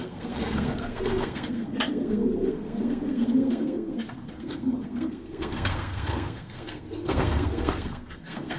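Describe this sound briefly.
Many domestic pigeons cooing together, overlapping calls filling the loft, with brief wing flutters now and then.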